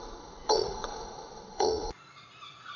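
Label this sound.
table tennis ball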